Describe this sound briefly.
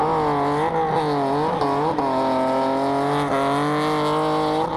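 Drift cars' engines revving hard, their pitch rising and falling constantly as they slide, with tyres squealing and skidding.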